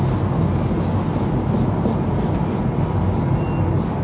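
Marker pen on a whiteboard, drawn in a quick series of short faint strokes as hatch lines are filled in.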